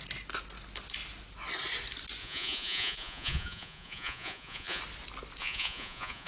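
Cooked lobster shell being cracked and peeled by hand, with chewing: scattered sharp cracks and crunches, the sharpest about four and a half seconds in.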